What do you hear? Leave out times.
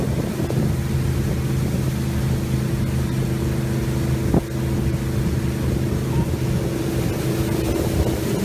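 Regal 2500 powerboat's engine running steadily at cruising speed, with wind buffeting the microphone and water rushing past the hull.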